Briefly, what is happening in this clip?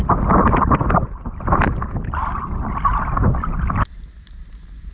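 Sea water splashing and sloshing close to the microphone as a swimmer swims, full of sharp little clicks.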